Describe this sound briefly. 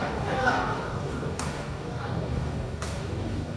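Repeated sharp cracks of a sepak takraw ball being kicked back and forth over the net during a rally.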